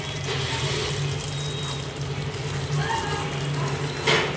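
Yogurt-based eggplant curry sizzling and bubbling in a nonstick pan as a spatula stirs it, with one sharper scrape or knock about four seconds in. A steady low hum runs underneath.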